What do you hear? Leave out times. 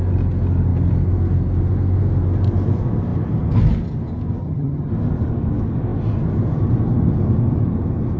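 Car engine and road noise inside a moving car's cabin.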